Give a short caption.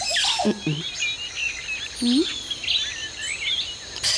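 Birds chirping and singing throughout.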